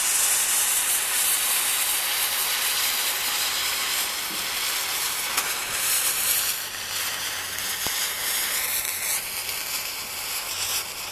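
A burning firework fuse wick sizzling with a steady hiss as it burns slowly, throwing sparks. A faint warbling high sound comes in near the end.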